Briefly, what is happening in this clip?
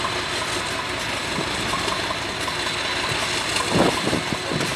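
Class 50 diesel locomotive's English Electric 16-cylinder engine idling just after a cold start in deep frost.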